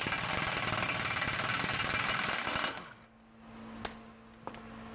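Pneumatic impact wrench hammering a 30 mm front axle nut loose, running for about three seconds and then stopping suddenly as the nut comes off. Two sharp clicks follow about a second apart.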